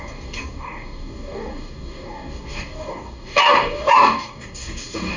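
A dog barking twice, two sharp barks about half a second apart, a little past the middle.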